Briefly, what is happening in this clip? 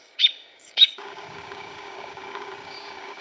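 Golden-crowned kinglet calls.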